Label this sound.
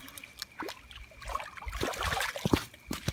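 fish splashing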